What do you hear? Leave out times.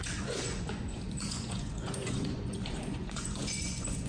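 Close-miked eating with the fingers: chewing, lip-smacking and sucking at a curry-soaked chicken leg piece, in irregular wet clicks and smacks over a low steady hum.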